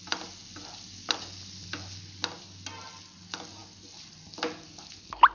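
Spatula stirring and scraping shredded chicken and masala around a nonstick frying pan, about two strokes a second, over a steady frying sizzle. Near the end comes a brief sharp squeak, the loudest sound, and then the sizzle drops away.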